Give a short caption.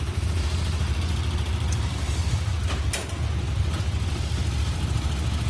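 Side-by-side UTV's engine running steadily at low speed as it pushes the race car and climbs the loading ramp into the hauler.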